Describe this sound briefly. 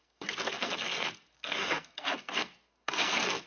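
Steel margin trowel scraping excess mortar off the faces and joints of thin brick, in a long run of quick, uneven scraping strokes with short pauses between them.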